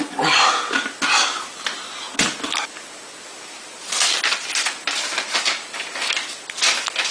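Rustling and scratching, then two sharp clicks about two and a half seconds in, then a dense run of quick, irregular taps and clicks lasting several seconds.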